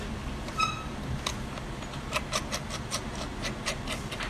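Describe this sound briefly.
Small irregular metallic clicks and ticks of a precision screwdriver working the bottom screws of a damaged iPhone's metal housing, over a steady low background noise.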